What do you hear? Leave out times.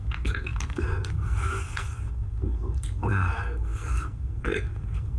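A plastic instant-noodle packet crinkling and being handled, with a few sharp taps and clicks.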